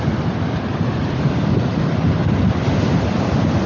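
Ocean surf breaking on a sandy beach, rough and wind-blown, with wind buffeting the microphone in uneven low gusts.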